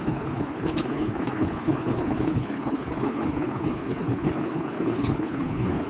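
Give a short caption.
A steady low rumbling hum, with a few faint sharp clicks of small plastic building bricks being handled and pressed together.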